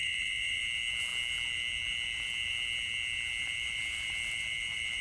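Steady insect chorus: an unbroken, high-pitched shrill drone that holds constant throughout.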